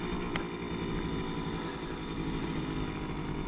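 Simson moped's two-stroke single-cylinder engine running steadily at an even pitch while riding, with one short click about half a second in.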